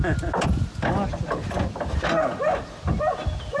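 Speech only: people talking in the background, their words not clear.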